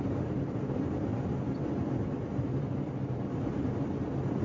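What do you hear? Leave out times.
Steady running noise heard inside a carriage of the Haramain high-speed electric train while it travels: an even low rumble with a hiss above it.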